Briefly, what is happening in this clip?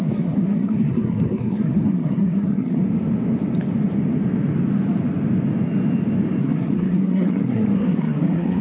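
Algiers Metro train rumbling into an underground station, the rumble steady and loud.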